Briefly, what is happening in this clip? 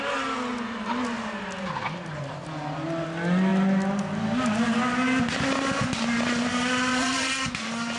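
Renault Clio rally car's engine at speed: the revs fall as the car slows.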